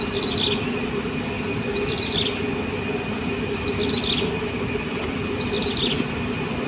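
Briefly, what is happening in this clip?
Outdoor animal calls.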